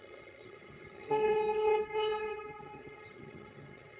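Horn of an LDH1500 diesel-hydraulic shunting locomotive sounding two blasts on one steady note, the first longer and the second shorter, just after a gap.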